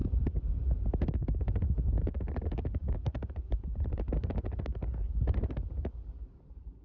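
Vehicle driving on a gravel road: loose stones crackling and pinging against the tyres and underbody over a low road rumble, which eases off about five and a half seconds in.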